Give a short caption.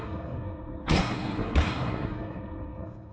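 Several shotguns firing on a passing flock of ducks: a rapid volley of about ten shots.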